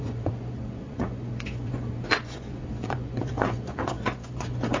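Scattered faint taps and clicks of a small pine box and thin wooden parts being handled on a workbench, the clearest about two seconds in, over a low steady hum.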